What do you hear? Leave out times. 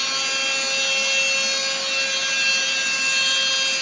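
High-speed spindle of an industrial deburring robot running with a steady high-pitched whine over a rasping noise.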